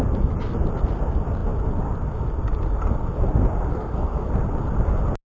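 Loud wind noise buffeting the microphone of a handlebar-mounted action camera on a moving bicycle, a steady low rumble that cuts off suddenly near the end.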